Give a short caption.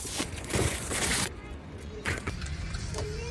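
Plastic grocery bags being loaded from a shopping cart into a car's trunk: bags rustling, with several knocks and thuds of goods set down.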